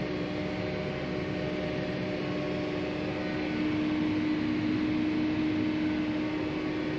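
John Deere 4730 self-propelled sprayer running steadily, heard from inside its cab while spraying: an even mechanical hum with one strong low tone that grows a little louder about three and a half seconds in.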